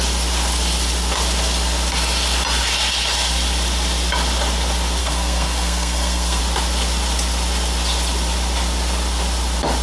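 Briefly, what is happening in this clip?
Egg and spinach batter sizzling in hot oil in a frying pan.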